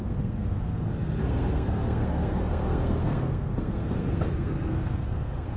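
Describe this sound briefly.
Motorcycle engine running steadily while riding at low speed in city traffic, heard from the bike's mounted camera, with road and wind noise.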